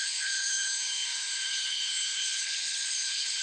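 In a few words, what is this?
router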